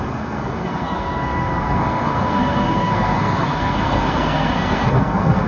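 Caravan motor mover's electric motors running faintly, driving the caravan forwards on the remote: a steady whine starts about half a second in, grows slowly louder, and stops shortly before the end.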